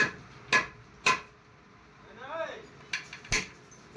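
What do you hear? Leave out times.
Hammer riveting new brake lining onto a tractor's steel brake band.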